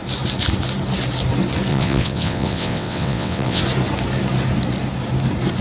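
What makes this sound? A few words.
plastic wrapper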